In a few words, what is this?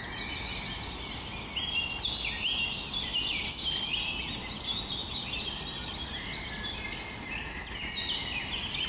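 birds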